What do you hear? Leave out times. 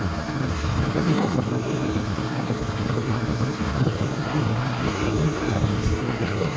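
Steady rumble of a moving bus, engine and road noise together with rushing air, heard from inside the cabin.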